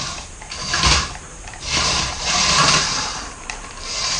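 Toy RC race car's small electric drive motor and gears whirring in spurts as it is driven on a hardwood floor, stopping and starting several times, with a brief knock about a second in.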